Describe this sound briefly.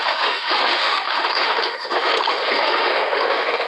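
Hydrogen peroxide pouring from a bottle into a plastic tub, splashing over the plastic bricks inside. It comes in three pours.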